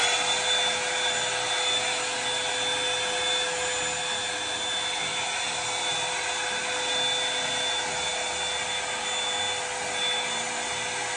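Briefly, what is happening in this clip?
Hot Tools One Step Blowout Volumizer hot-air brush dryer switched on at its heat setting.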